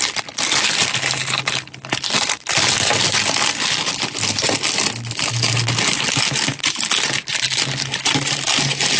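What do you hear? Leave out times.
Clear plastic packaging crinkling and tearing as the laser-cut plywood parts of a ukulele kit are pulled out of the bag, in dense rustling stretches. Later come sharper clicks and light clatter as the thin wooden pieces are handled and laid down on the table.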